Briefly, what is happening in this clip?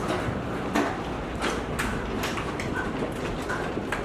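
Heavy hailstorm: a dense, steady rattle of hailstones striking the roof and porch over a continuous roar.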